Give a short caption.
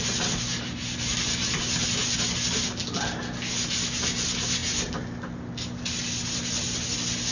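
Rapid back-and-forth hand-sanding of a steel air-rifle barrel with fine-grit abrasive, a continuous scratchy rubbing broken by a few short pauses. The barrel is being smoothed of the ridges left by factory machining before polishing.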